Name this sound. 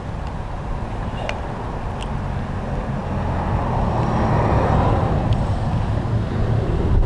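car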